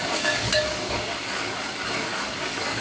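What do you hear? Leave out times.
Tamarind-kokum and garlic paste sizzling as it fries lightly in hot oil, stirred with a metal ladle that clinks sharply against the metal pot a few times.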